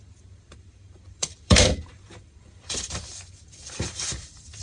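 A sharp thunk, then two short scratchy tearing sounds of about half a second each as the stitched seams of a small fabric pillow are pulled apart.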